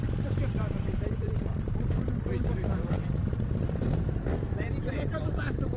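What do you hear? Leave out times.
Trials motorcycle engines running steadily at low revs close by, with a continuous low rumble, and faint voices in the background.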